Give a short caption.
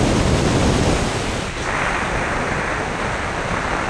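Steady rush of wind and propeller noise picked up by the onboard camera of a radio-controlled model aircraft in flight, with a faint high motor whine.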